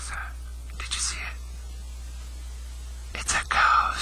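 A man whispering softly in a few short breathy bursts, the last one near the end louder, over a steady low electrical hum.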